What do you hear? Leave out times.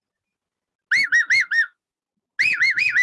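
A man whistling with his fingers to his lips, imitating the four-note call of the Indian cuckoo, the 'kaafal paako' bird.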